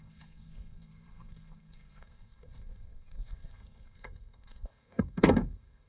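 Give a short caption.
A chain pickerel being landed by hand in a small boat: scattered knocks and handling noises.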